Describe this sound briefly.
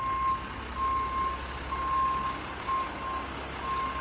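Garbage truck's diesel engine running low and steady.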